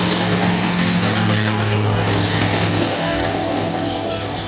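Homebuilt light aircraft's propeller engine running with a steady drone as the plane rolls away down the runway, fading a little near the end. A few shouts or whistles from the crowd come in near the end.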